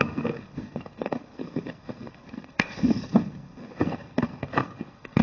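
Scattered clicks, knocks and rustles of a headset microphone being handled and fitted onto a speaker's head, with a louder scraping rub shortly before the end.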